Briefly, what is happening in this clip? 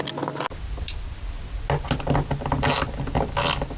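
Small hardware being handled and fitted by hand: irregular clicks, taps and scrapes of screws, washers and nuts against the metal laptop lid and its hinge brackets.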